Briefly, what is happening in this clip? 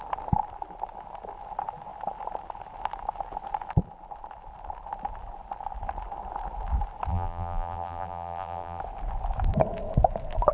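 Muffled underwater sound picked up by a camera in a waterproof housing: low rumbling surges and gurgling of moving water and bubbles, with scattered clicks.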